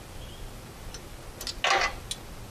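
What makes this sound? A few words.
wrench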